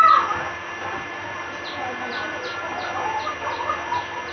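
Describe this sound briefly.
A rooster crowing.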